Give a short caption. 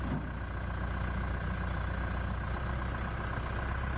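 Backhoe's John Deere 4.5-litre four-cylinder turbo diesel running steadily, with its reverse alarm beeping.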